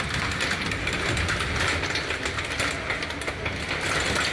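Strong storm wind blowing hard, a loud continuous rush broken by a dense, rapid, irregular crackle.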